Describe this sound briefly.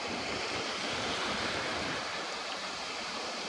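Rough sea surf: breaking waves and white water making a steady rushing noise.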